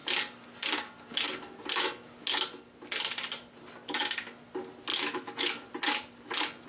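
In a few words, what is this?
ratchet wrench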